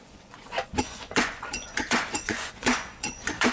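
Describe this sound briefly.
Two dogs giving short, excited yips and whimpers while begging for treats held above them, with irregular sharp clicks and taps throughout.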